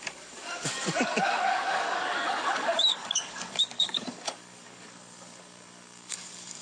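Studio audience laughing for about two seconds, then a few short high squeaks and a faint steady hum.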